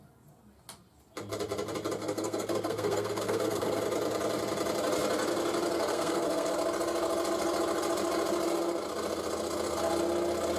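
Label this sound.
scroll saw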